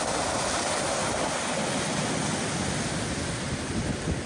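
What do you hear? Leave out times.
Rough sea surf breaking on a pebble beach.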